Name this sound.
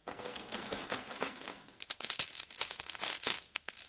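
magnetic balls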